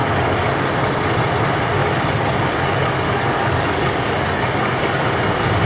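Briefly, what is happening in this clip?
Steady city street traffic heard from high above.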